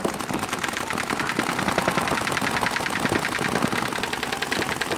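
Paintball markers firing in rapid, continuous strings of shots during a speedball point.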